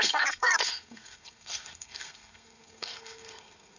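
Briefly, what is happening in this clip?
Scattered light metallic clicks and taps of small nuts, washers and lock washers being unthreaded by hand and handled as the hardware is stripped off a battery isolator's terminal studs.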